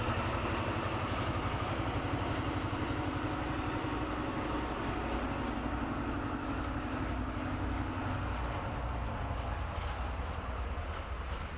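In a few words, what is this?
train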